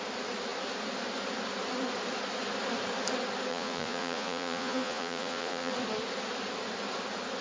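A large swarm of honeybees buzzing in a steady, dense hum as the bees move down into a hive box after being shaken in.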